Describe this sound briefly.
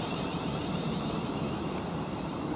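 Class 350 Desiro electric multiple unit running away into the distance.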